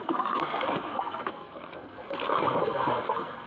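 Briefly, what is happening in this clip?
Kayak paddle strokes in calm water.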